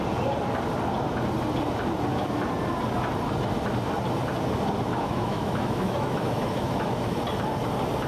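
Several stationary steam engines running together: a steady mechanical clatter with faint, evenly repeated ticks.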